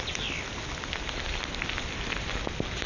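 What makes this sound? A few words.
rain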